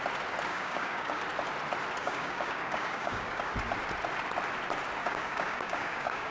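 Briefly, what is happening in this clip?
Audience giving a standing ovation: many people clapping in sustained, steady applause.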